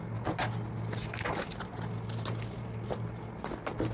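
Cardboard shipping box being pried open by hand: scattered short scrapes, rips and knocks of cardboard, over a steady low hum.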